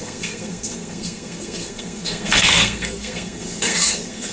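A metal spoon tapping and scraping in a small steel bowl, a few light clinks and one longer scrape about halfway through, over a faint steady low hum.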